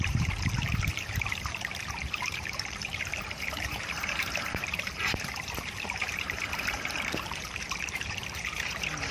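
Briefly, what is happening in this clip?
Shallow stream water trickling steadily.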